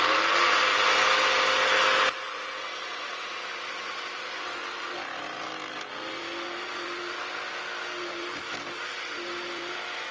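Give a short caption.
Rockwell tabletop jigsaw switched on and cutting notches into a pine board with a freshly changed blade.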